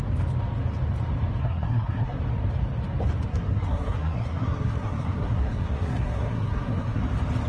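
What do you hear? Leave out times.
Steady, deep engine and road noise inside a truck cab cruising at highway speed.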